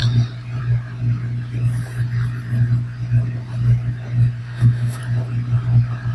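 Steady low hum that swells and fades every half second or so, with faint scratching of a felt-tip pen on sketchbook paper.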